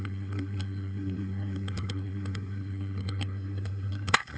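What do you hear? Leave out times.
Refrigerator's freezer compartment running with a steady low hum.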